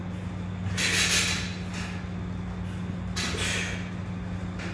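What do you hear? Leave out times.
A man breathing hard with pull-up effort.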